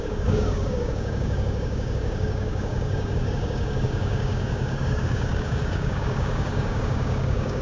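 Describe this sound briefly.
Motorcycle engine idling steadily at an even, low pitch, with no revving.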